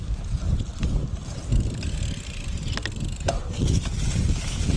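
Cyclocross bike being ridden, heard from a handlebar-mounted camera: wind rumbling on the microphone over the noise of the tyres rolling and the bike rattling. Two sharp clicks about half a second apart come around three seconds in.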